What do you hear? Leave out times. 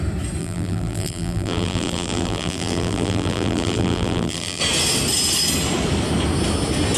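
Freight train of boxcars rolling across a railway trestle bridge, a loud steady rumble of wheels on rail with clacking over the joints.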